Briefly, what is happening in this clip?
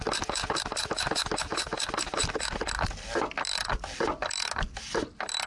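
Ratchet wrench with a 27 mm socket clicking as it screws the oil filter cap up clockwise.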